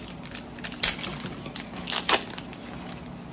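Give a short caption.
Wrapper of an NBA Hoops basketball card pack being torn open and crinkled by hand.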